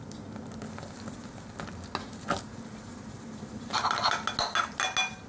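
Metal spoon scraping in a glass baking dish and clinking against a china plate while serving baked syrniki: a few soft scrapes, then a quick run of sharp, ringing clinks about four seconds in.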